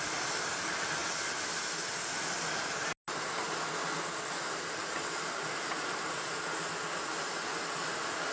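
Steam-powered sawmill running, a steady hissing noise with no distinct strokes or pitch. It cuts out abruptly twice, about a third of the way in and near the end.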